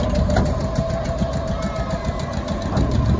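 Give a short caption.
Vintage Hudson & Manhattan Railroad subway car standing with its onboard machinery running: a steady hum over a low rumble.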